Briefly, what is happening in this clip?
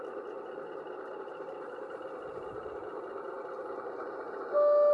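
Heljan O gauge model of a Class 53 'Falcon' diesel locomotive approaching on garden-railway track, its steady running noise growing louder as it nears.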